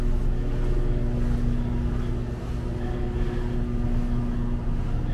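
A steady low machine hum with a buzzing tone, unchanging throughout.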